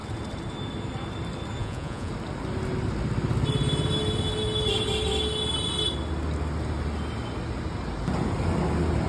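Street traffic: engines rumble past and a vehicle horn sounds from about three to six seconds in. Underneath runs a steady hiss from ghevar batter frying in ghee.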